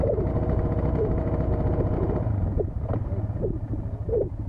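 Suzuki KingQuad ATV engine running low and steady while the quad sits in water, with indistinct voices now and then.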